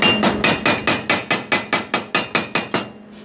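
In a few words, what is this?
chipping hammer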